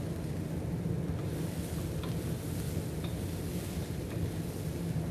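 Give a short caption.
Chickpeas frying in oil in a wok, sizzling steadily while a wooden spatula stirs and scrapes them round, with a few light knocks of the spatula against the pan. A steady low hum runs underneath.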